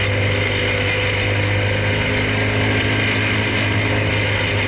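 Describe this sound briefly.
Junior champ kart's small engine running loud and steady at racing speed, heard from the driver's seat.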